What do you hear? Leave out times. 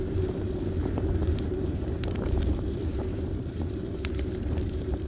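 Wind buffeting the microphone over a low road rumble from a moving vehicle, growing steadily louder as speed builds.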